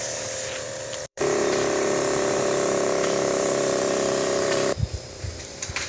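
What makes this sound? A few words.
sprayer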